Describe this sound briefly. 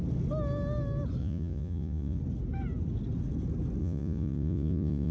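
Inside a jet airliner's cabin, engine and airflow noise rumbles loudly and steadily, as during the takeoff roll.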